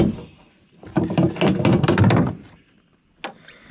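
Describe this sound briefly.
Knocking, thumping and clattering inside a small fishing boat as gear is moved about and bumped against the hull.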